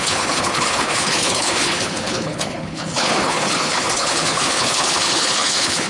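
Automatic chain link fence machine running, a fast mechanical clatter as it twists wire into diamond mesh. The clatter drops away briefly near the middle, then comes back suddenly and louder.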